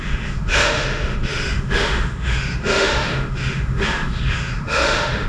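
A man breathing hard in repeated gasps and exhales, about one or two breaths a second, while swinging a kettlebell, over a low steady hum.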